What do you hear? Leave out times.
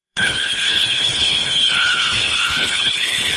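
Compact Makita handheld circular saw cutting through a wooden plank: a loud, steady motor whine whose pitch sags and recovers as the blade works through the wood.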